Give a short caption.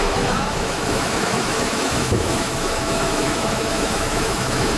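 Large tannery hide-processing machine running, a steady mechanical drone with a faint hum.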